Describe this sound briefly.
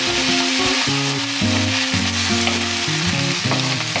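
Beaten egg frying in a pan with diced ham, tofu and vegetables, stirred with a wooden spatula.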